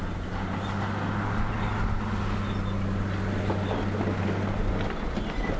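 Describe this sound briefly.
Crawler bulldozer (Komatsu D58E) working under load: a steady low diesel drone that dips and changes pitch several times as the machine pushes and reverses, over the rattle and clank of steel tracks.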